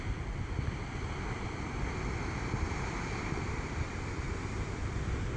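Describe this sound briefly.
Ocean surf breaking and washing over a rocky shoreline, a steady rushing hiss, with strong wind buffeting the microphone.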